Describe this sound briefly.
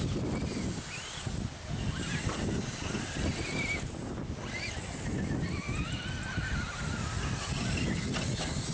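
Wind buffeting the microphone in a heavy low rumble, with thin high wavering squeals rising and falling over it.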